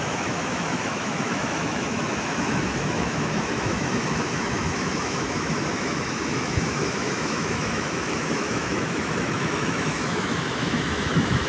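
Torrential rain and muddy floodwater rushing through a flooded road, a steady even rush with no break.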